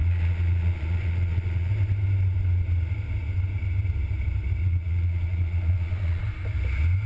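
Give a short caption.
1977 Corvette's 350 small-block V8 running steadily while driving on the road.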